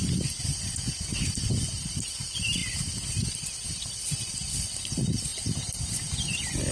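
Wind buffeting the microphone in uneven low gusts, over a steady high insect drone. A bird gives a few short falling calls.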